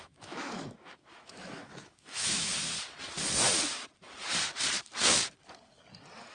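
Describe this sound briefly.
Hot Wheels toy cars being pushed over a fabric play mat: irregular bursts of scraping and rubbing against the mat.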